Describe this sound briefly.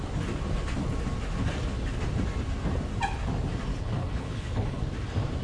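Steady low rumble of an underground metro station heard from a moving escalator, with a few short, high squeaks.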